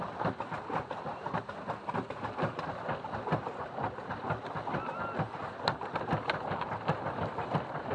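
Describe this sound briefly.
Pedal boat's paddle wheel churning and splashing water in a dense, irregular patter.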